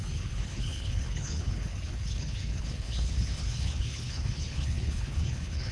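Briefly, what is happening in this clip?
Outdoor ambience: a steady low rumble with faint, scattered high chirps.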